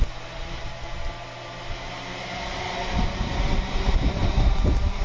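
Class 350 electric multiple unit running past below, pulling away after a signal stop, with a steady electric hum over a low, uneven rumble.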